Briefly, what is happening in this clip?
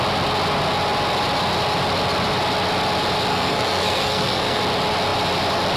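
Wirtgen asphalt milling machine working close by: its heavy diesel engine and cutting drum make a loud, steady, unchanging din.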